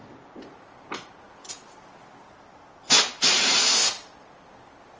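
A pressurised spray hisses for about a second, just after a short first puff, about three seconds in. A few faint clicks come before it.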